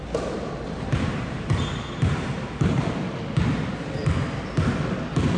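Basketball being dribbled on a gym floor: a steady run of about ten bounces, roughly one every half second or so.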